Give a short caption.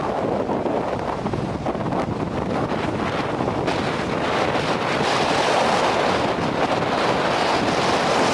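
Strong onshore wind buffeting the microphone over heavy storm surf breaking on the beach.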